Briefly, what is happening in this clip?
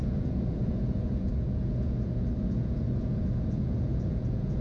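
Embraer E175 airliner cabin noise during descent: a steady rush of airflow and the drone of its General Electric CF34 turbofan engines, with a faint engine tone that drifts slowly in pitch.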